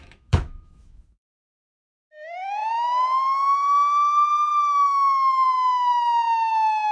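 Two sharp hits in quick succession, then, after a second or so of silence, a loud siren wail that rises and then slowly falls.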